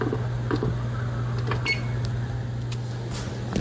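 Repeated presses on an electric oven's touchpad up-arrow button while setting the kitchen timer: a run of light clicks in the first second, then a short high beep about two seconds in, over a faint low steady hum.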